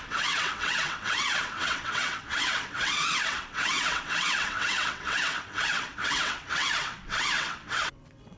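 Food processor motor run in short pulses, about two a second, each spin-up and spin-down rising and falling in pitch, stopping about eight seconds in. It is grinding sliced almonds, sugar, lemon zest and egg into almond paste, pulsed rather than run steadily so the almonds don't release their oil.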